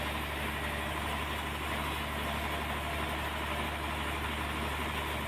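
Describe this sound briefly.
Large vertical band sawmill running at a steady pitch and level while it saws slabs from a trembesi (rain tree) log.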